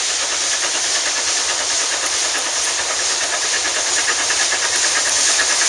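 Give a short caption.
Narrow-gauge steam locomotive approaching under steam.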